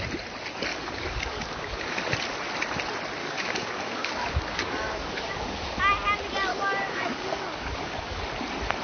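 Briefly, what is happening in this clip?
Shallow stream water running over pebbles, a steady rushing.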